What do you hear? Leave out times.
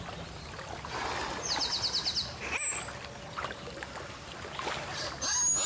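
Dolphin calls.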